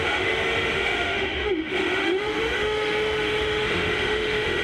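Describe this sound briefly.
Monster truck engine heard from inside the cab, running loud and hard.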